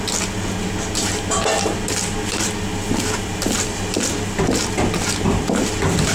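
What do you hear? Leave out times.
Wire balloon whisk beating thick batter in a stainless steel bowl by hand: quick, irregular metallic clicks and scrapes as the wires strike the bowl, over a steady low hum.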